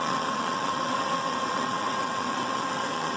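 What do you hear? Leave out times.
Hydrostatic test stand running a Case IH 6088/7088 combine hydrostatic pump and two-speed hydrostatic motor during a pressure test: a loud, steady machine drone with a steady whine over it.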